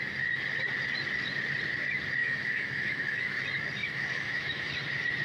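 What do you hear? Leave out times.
A steady, dense chorus of small calling animals, holding one high pitch with many quick flickering notes.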